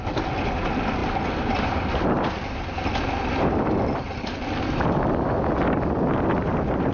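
Alpine coaster sled running along its rail track at speed, a steady rush of rolling noise mixed with wind buffeting the microphone, easing briefly a few times.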